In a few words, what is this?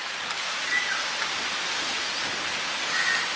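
outdoor ambience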